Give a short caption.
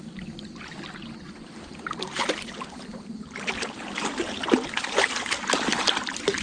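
Splashing in shallow creek water as a hooked brown trout thrashes at the surface and is scooped into a landing net, over the steady trickle of the creek.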